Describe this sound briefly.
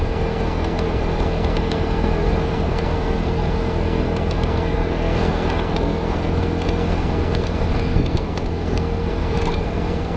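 A 250cc motorcycle engine running steadily at cruising speed on the road, with a continuous drone.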